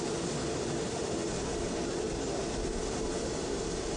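Steady running noise of a parked jet aircraft: an even rush with a constant low hum underneath.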